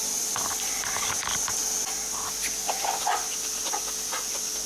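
Eating sounds picked up by a clip-on microphone: chewing and mouth noises, with scattered light clicks and scrapes of a spoon against the wooden serving board and plates.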